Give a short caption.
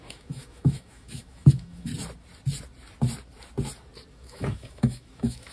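Wide flat bristle brush scrubbing and dabbing paint onto a canvas.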